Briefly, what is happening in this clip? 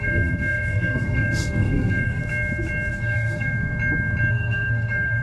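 Railroad crossing's mechanical bell ringing steadily, with wind buffeting the microphone.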